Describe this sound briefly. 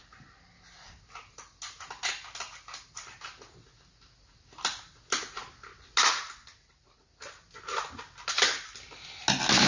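Crinkling and crackling of plastic blind-bag packets being handled.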